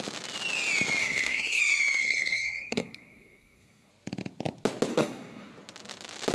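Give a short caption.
Consumer firework cakes firing.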